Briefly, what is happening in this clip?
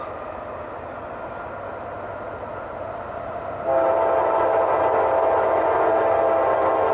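CSX freight locomotive's multi-chime air horn sounding the grade-crossing signal: long, long, short, long.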